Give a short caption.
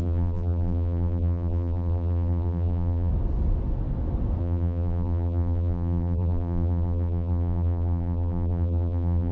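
Cabin sound of a 2022 Ram 1500 EcoDiesel pickup cruising steadily at about 64 mph: an even, low road-and-tyre rumble with a faint steady hum from the 3.0-litre V6 turbodiesel and drivetrain.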